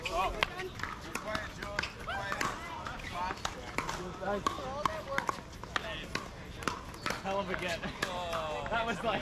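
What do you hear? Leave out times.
Pickleball paddles striking the hollow plastic ball during a doubles rally: sharp pops at irregular spacing, some in quick runs as the players trade shots at the net. Voices talk in the background.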